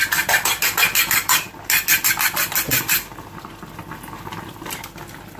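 A metal utensil beating egg in a ceramic bowl: rapid clinking strokes, about eight a second, in two runs with a short break about one and a half seconds in, stopping about three seconds in.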